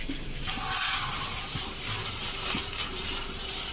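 Sugar poured from a plastic bag into a steel bowl: a faint steady hiss of granules, with a brief rustle of the bag about a second in and a couple of light clicks.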